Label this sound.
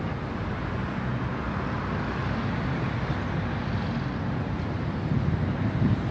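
road traffic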